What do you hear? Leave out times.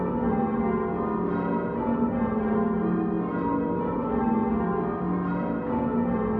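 Church tower bells being change rung, their ropes pulled by a band of ringers.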